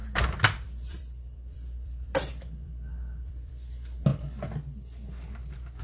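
Squeeze bottle of yellow mustard spurting in short sputtering bursts, about three of them, as it is squirted onto raw steaks, with gloved hands rubbing the meat in a metal pan. A low steady hum runs underneath.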